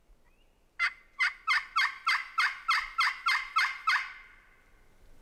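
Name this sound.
turkey call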